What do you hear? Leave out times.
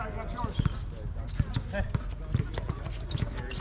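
Basketball bouncing irregularly on an outdoor hard court during a pickup game, mixed with players' footsteps and indistinct voices calling out.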